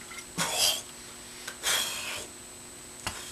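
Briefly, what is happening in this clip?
A man swigging from a glass bottle.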